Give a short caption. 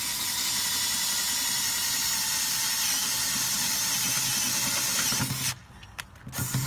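A 12-volt DeWalt cordless drill boring a hole through the trailer's metal frame.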